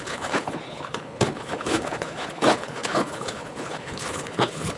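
Embroidery stabilizer being torn and peeled away from stitched fabric by hand: irregular crinkling and rustling with a few sharper tearing snaps.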